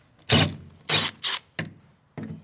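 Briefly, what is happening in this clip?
Sharp metallic knocks and clanks of parts being handled against a steel dump-truck body, several in a row.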